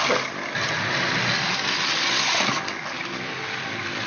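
Several battery-powered TrackMaster toy trains running on plastic track: a steady whir of small electric motors mixed with the rattle of plastic wheels and cars on the rails.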